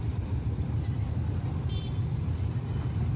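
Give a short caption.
Street traffic: motorcycles and other vehicles running past, a steady engine and road rumble.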